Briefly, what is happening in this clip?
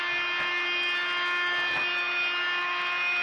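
Hyper Tough corded oscillating multi-tool with a scraper blade running under load while it scrapes linoleum off a wooden subfloor.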